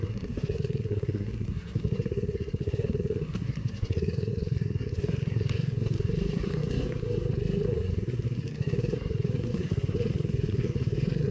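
A Coolster 70cc pit bike's small single-cylinder four-stroke engine runs steadily as it pulls the bike through mud and puddles. A few short knocks come from the rough trail.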